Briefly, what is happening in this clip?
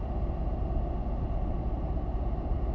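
Class 43 HST power car's diesel engine running as the train comes slowly closer, growing louder.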